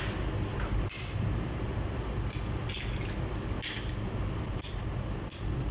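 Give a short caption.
Eggshells being tapped and cracked on the rim of a glass bowl and the eggs dropping in, a scattered series of sharp little clicks and taps over a faint room hum.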